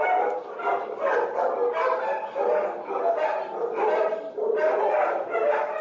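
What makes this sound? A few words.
dogs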